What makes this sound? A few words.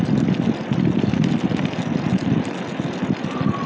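wind noise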